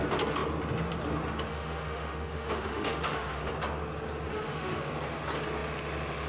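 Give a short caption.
Caterpillar 320 hydraulic excavator's diesel engine running steadily while the bucket digs into soil.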